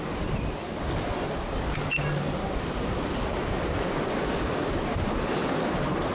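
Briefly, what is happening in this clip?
Sea water sloshing against the pier with wind buffeting the microphone: a steady rushing noise that swells in gusts, with three short, high clicks spread through it.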